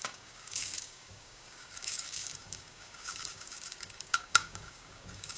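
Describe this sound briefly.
Slime mixed with confetti, glitter and foam beads being pressed and squished by hand, crackling and rustling in bursts.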